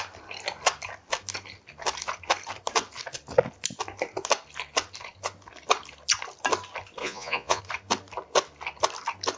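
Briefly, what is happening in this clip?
Eating hot yukgaejang close to the microphone: wet chewing.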